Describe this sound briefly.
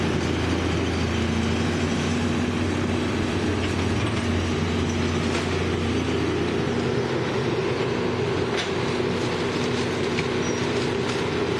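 A Caterpillar excavator's diesel engine running steadily with a low hum.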